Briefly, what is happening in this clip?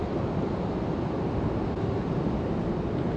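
Steady rush of surf breaking on a sandy beach.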